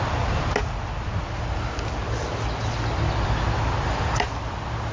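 Two sharp chops of a Camillus Titanium stainless knife blade striking into wood, about three and a half seconds apart, as a test of the blade's hardness.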